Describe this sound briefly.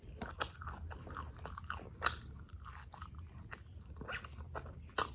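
Close-miked chewing of a black bean and vegetable tortilla wrap with lettuce: wet mouth sounds broken by irregular sharp crunches, a few of them louder than the rest.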